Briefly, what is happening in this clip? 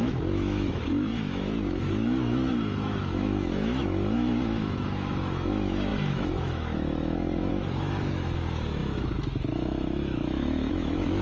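Enduro motorcycle engine running hard, its revs rising and falling over and over with throttle changes.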